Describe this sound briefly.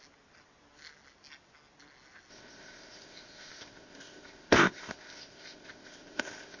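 Wild honeybees buzzing around an open comb.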